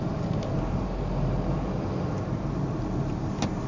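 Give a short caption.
Steady engine and road noise of a moving vehicle heard from inside its cabin.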